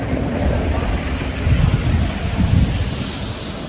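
Wind buffeting the microphone: an uneven low rumble that swells in gusts, strongest in the middle, over a steady outdoor hiss.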